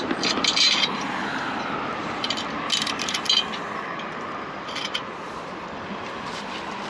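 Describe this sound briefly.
Light metal clinks and scrapes of galvanised V-bolts and a steel chimney bracket being handled and fitted.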